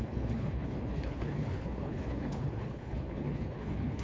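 Steady low engine hum of a river boat under way, with the wash of water along the hull, heard from aboard.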